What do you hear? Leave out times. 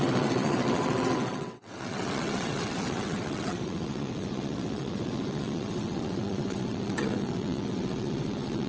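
An engine running steadily.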